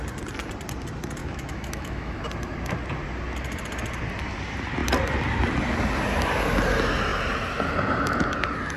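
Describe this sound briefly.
Bicycle riding along a path.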